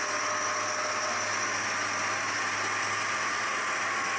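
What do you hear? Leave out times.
Diesel railcar of the narrow-gauge Zillertalbahn running along the line: a steady engine drone over running noise.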